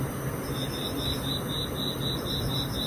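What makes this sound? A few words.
insect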